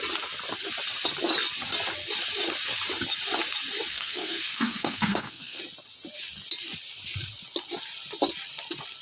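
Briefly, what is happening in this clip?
Onions and garlic paste sizzling in hot oil in a kadai, with a metal spatula scraping and clicking against the pan as it is stirred.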